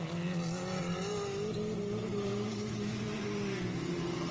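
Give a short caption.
Several stock-car engines racing on a dirt track, their pitch rising and falling again and again as the cars accelerate and lift off.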